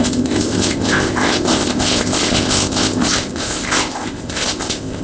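Scissors snipping across the top of a plastic mailer bag, with the plastic crinkling as it is cut and handled; a rapid, irregular run of small clicks and crackles.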